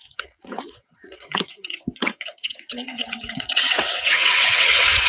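A spoon clicks and scrapes against a plastic tub as marinated fish pieces are scooped out. About three and a half seconds in, a sudden steady sizzle starts as the fish goes into a pan of hot coconut oil over a wood fire.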